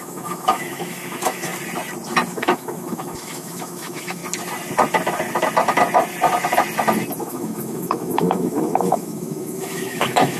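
Light taps, clicks and rustles of craft materials handled on a wooden table: thin wooden sticks, balloons, a ceramic bowl and a plastic glue bottle, with a busier run of small rattles midway and a few sharper clicks near the end.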